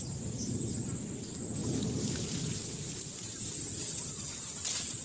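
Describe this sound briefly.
Outdoor ambience: a steady high-pitched insect buzz over low, uneven rustling and handling noise, with a few sharp clicks.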